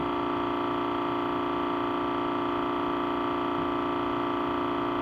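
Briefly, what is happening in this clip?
Audio feedback drone.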